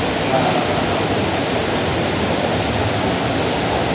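Steady rushing hiss of aquarium aeration and filtration: air bubbling up through the tank water.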